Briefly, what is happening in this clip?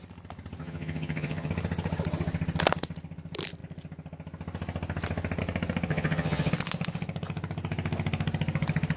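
A small engine running with a rapid pulsing beat.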